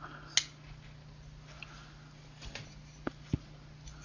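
Titanium-handled liner-lock folding knife closing: one sharp click about half a second in as the blade snaps shut, then a few fainter clicks and taps near the end as the closed knife is handled.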